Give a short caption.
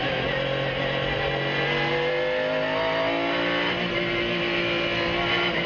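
Pagani Zonda R's 6.0-litre Mercedes-AMG V12, heard from inside the cockpit at racing speed. Its pitch climbs through the revs and drops back at each quick upshift, and falls away a couple of times under braking and downshifts.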